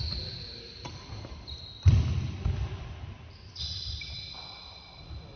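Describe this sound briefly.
Badminton doubles rally on a wooden indoor court: shoes squeaking on the floor, feet thudding, and sharp knocks of rackets hitting the shuttlecock.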